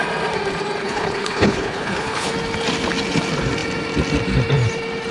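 Radio-controlled scale crawler's electric motor and gears whining steadily as it crawls, with a sharp knock about one and a half seconds in and a few low thumps near the end.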